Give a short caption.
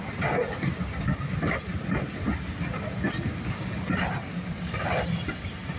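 Coaches of a steam-hauled passenger train rolling slowly past, their wheels clicking irregularly over the rail joints above a steady low rumble, with steam hissing from the locomotive.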